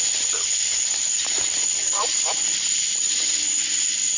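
Crickets and other night insects trilling, one continuous high, steady chorus. A faint, short wavering sound comes through about two seconds in.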